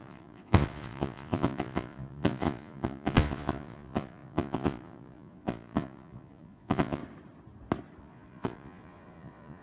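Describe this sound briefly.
Aerial fireworks shells bursting at a distance of a few blocks.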